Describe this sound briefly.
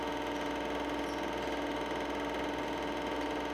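Super 8 film projector running: a steady mechanical hum and whir from its motor and film mechanism, unchanging in pitch and level.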